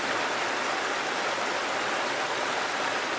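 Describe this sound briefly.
Shallow rocky stream running and splashing over small cascades between boulders: a steady rush of water.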